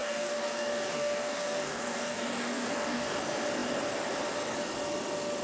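Steady whir of running machine-tool electric motors with a steady whine; a lower hum drops out about three seconds in.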